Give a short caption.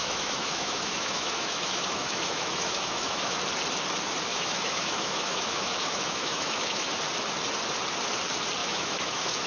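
Continuous rain falling steadily, an even hiss of drops that does not let up.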